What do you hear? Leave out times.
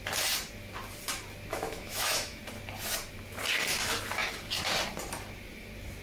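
Magazine paper being handled and folded by hand: a series of short, separate crinkles and rustles, about seven in all, with quiet gaps between them.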